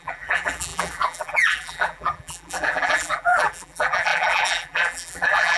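Alexandrine parakeets (pahari parrots) calling: short chirps and clicks, a couple of falling whistled notes in the first half, then harsh rasping squawks that get louder toward the end.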